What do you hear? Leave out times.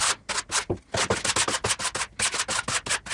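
Steel putty knife scraping across a wooden dresser top as it spreads and smooths white putty, in many short strokes one after another.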